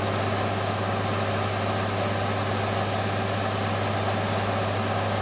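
Truck-mounted water well drilling rig running steadily, a constant engine drone with a strong low hum.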